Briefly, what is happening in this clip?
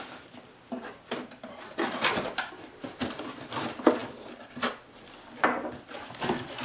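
A cardboard shipping box being handled and opened.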